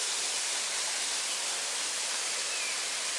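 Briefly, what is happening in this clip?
Steady, even hiss with no distinct events, with a rushing, water-like quality.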